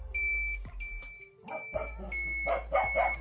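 Scooter turn-signal beeper sounding a short high beep about twice a second while the left turn signal flashes. A dog barks several times in the background from about halfway to three-quarters of the way through.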